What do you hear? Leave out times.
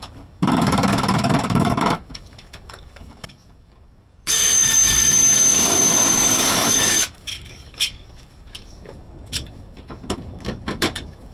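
Power drill running in three short bursts.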